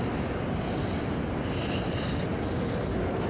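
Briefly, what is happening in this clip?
Steady ambient rush of a large indoor shopping mall, a constant even noise of ventilation and distant background.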